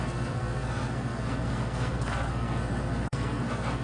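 Steady low machine hum, with faint scrubbing of a rubber curry mitt worked through a dog's lathered coat; the sound drops out for an instant about three seconds in.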